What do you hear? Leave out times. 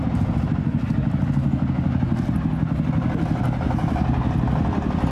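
Motor vehicle engine running steadily, a continuous low hum with a fine regular pulse.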